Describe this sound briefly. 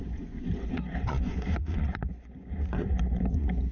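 Muffled underwater sound picked up through an action camera's waterproof housing on a speargun: a low rumble of water moving around the housing.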